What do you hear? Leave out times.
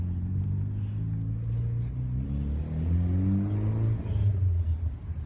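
A car engine driving by close at hand.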